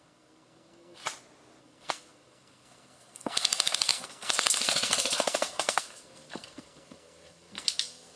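Airsoft rifle firing two long full-auto bursts, a rapid clatter of shots about three and a half seconds in, with a few single shots before and after.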